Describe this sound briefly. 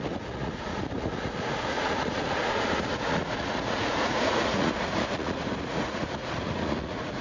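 Gusty wind blowing on the microphone over the sound of surf breaking on the beach, the noise rising and falling in uneven swells.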